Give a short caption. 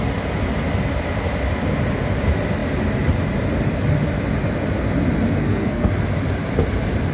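Indian Railways express passenger coach running along the track, heard from its open side: a steady rumble of wheels on rails.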